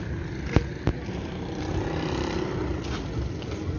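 A motor vehicle engine running steadily, with two sharp clicks close together about a second in.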